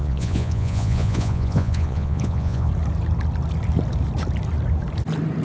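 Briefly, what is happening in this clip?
River water lapping at the bank with wind on the microphone, a steady wash of noise.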